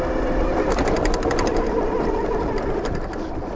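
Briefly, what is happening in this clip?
Electric rear hub motor of a Super73 e-bike whining steadily under load on a steep dirt climb, over a low rumble of tyres and wind.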